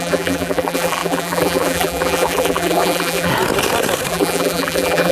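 Ice skate blades clattering over rough outdoor canal ice: a dense, continuous clickety clacking of clicks and scrapes, the sign of bumpy, uneven ice.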